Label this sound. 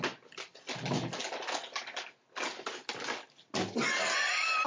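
laughter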